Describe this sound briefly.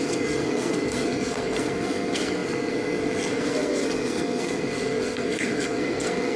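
Knife blade drawn through set coconut burfi, a faint grainy scraping, with three light clicks as the blade meets the metal plate.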